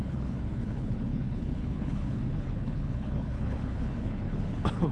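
Steady low rumble of a river waterbus's engine running close by. A brief higher-pitched sweeping sound about four and a half seconds in.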